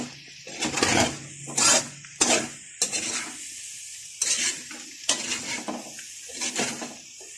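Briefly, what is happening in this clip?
A metal spatula scraping and clanking against a metal wok in irregular strokes as bitter gourd and egg are stir-fried, over a light steady sizzle.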